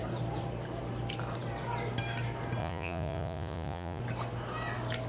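Scattered light clinks and taps of eating utensils against dishes, over a steady low hum.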